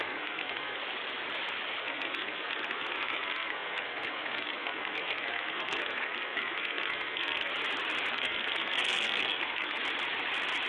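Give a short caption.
Muddy floodwater rushing and churning through a river channel in standing waves: a loud, steady roar of water.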